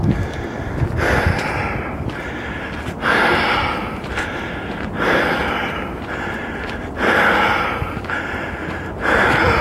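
A person breathing hard while walking, with a loud breath about every two seconds and a softer one in between.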